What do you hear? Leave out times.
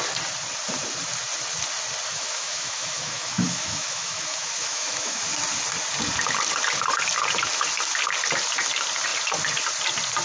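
Raw potato slices sizzling as they fry in hot oil in a kadhai, a steady frying hiss.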